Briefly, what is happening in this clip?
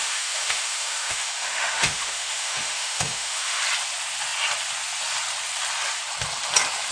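Minced garlic sizzling in melted butter in a nonstick pan, with a spatula scraping and tapping against the pan as a block of cream cheese is mashed and stirred in. The sizzle is a steady hiss.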